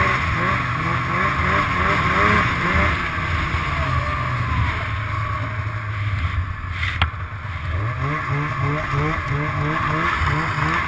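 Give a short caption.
Polaris Indy 500 snowmobile's two-stroke twin engine accelerating again and again, its pitch climbing through several rises and holding steady between them, over a steady rush of wind and track noise.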